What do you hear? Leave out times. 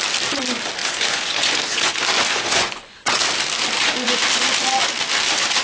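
Plastic poly mailer bag crinkling and rustling as it is handled and pulled open.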